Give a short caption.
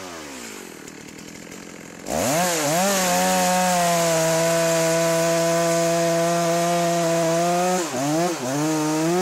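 Dolmar 7900 two-stroke chainsaw revved up and down repeatedly.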